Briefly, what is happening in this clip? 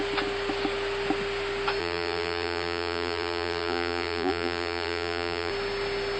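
A steady electrical hum at a single pitch from the Airbus A320's 400-cycle AC power system, picked up on the cockpit audio, with faint scattered clicks over it.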